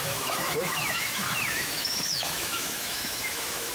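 Birds chirping in short sweeping calls, one falling steeply about two and a half seconds in, over soft, dull hoofbeats of a horse trotting on sand.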